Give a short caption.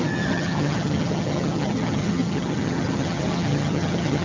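Jacuzzi jets running, the water churning and bubbling with a steady, loud rush.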